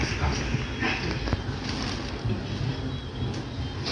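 Low steady rumble inside a stationary passenger train carriage, with faint voices in the background.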